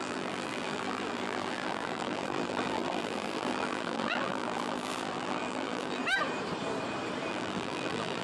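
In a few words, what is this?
macaw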